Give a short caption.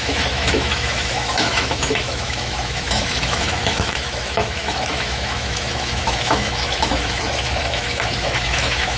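Cubes of pork frying with a steady sizzle in a metal wok, while a metal spatula stirs them, scraping and clinking against the pan many times at irregular intervals.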